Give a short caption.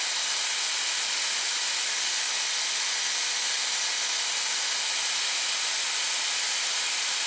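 Bench drill press running steadily while an abrasive strip is rubbed against its spinning spindle.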